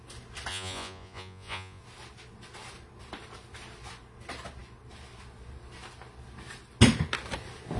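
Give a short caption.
Scattered faint clicks and rustles over a low room hum.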